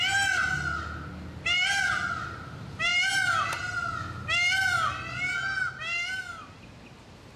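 Indian peafowl calling: five loud bursts about a second and a half apart, each an arching wail that trails off into quieter repeated notes.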